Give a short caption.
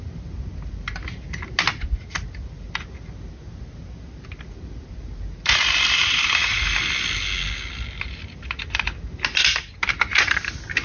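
Diecast metal model cars being handled: scattered sharp clicks and taps of small hard parts.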